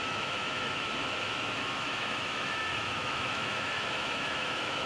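Steady flight-deck noise of an Airbus A320 in its initial climb after takeoff: an even rush of air and engine hum, with a faint steady high tone.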